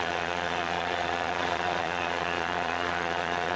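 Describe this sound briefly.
Truck-mounted borewell drilling rig running steadily while drilling, a loud continuous machine drone with a steady low hum, as water and rock cuttings are blown up out of the hole.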